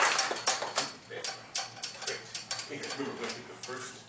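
Audience applause dying away over about the first second, then a few scattered claps and small clicks and knocks, with low voices murmuring.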